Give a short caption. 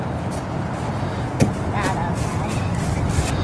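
Sharp thuds of an American football being kicked and hitting the ground, three in all.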